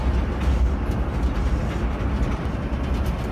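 Zocotren rubber-tyred tourist road train on the move, a steady low engine and road rumble heard from inside a passenger car.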